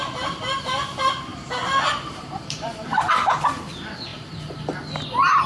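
Animal calls: a quick run of short, loud calls about two and a half seconds in and another cluster near the end, with fainter calls between.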